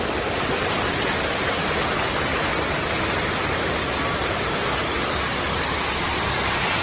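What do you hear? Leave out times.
Mountain stream rushing over boulders.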